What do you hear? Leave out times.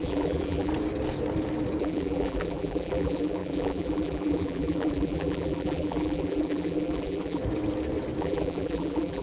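Bicycle rolling along an asphalt road: a steady mechanical hum with road noise that holds at an even pitch and level throughout.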